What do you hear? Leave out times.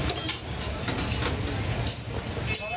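Busy street ambience: a constant low rumble of traffic and a crowd's chatter.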